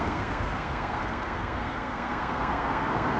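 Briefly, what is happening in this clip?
Vehicle noise.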